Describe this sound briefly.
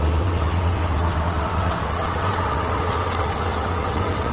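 Suzuki Carry kei truck's engine idling steadily.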